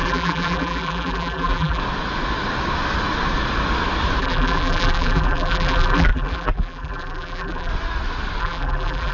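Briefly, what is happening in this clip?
Whitewater rapids rushing and splashing close around a kayak, with paddle strokes throwing water onto the camera and low buffeting thumps.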